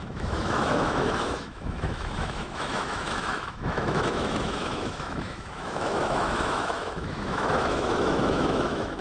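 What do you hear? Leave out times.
Skis scraping over packed groomed snow at speed, with wind rushing on the chest-mounted action camera's microphone.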